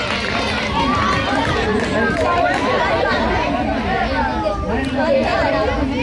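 Overlapping chatter of a group of girls' voices, several talking over one another at once.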